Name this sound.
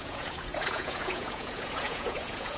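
flowing water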